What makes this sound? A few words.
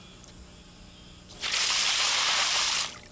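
pouring liquid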